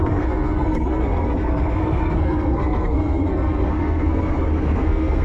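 Hong Kong MTR Island Line M-Train running through a tunnel, heard from inside the passenger car: a loud, steady rumble of wheels and running gear with a constant hum.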